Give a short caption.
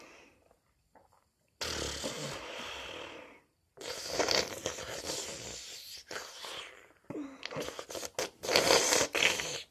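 A sleeping person's snoring.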